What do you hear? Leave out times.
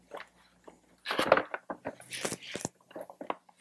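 Hands handling the plastic fairing vent trim and pulling the microphone cable through.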